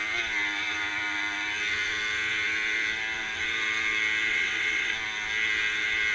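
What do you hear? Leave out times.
Small racing moped engine running hard, its pitch rising and falling with throttle and gear changes.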